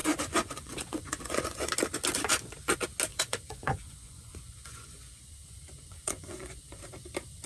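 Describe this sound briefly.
Knife cutting through a thin plastic water bottle: irregular crackles, scratches and crinkles of the plastic.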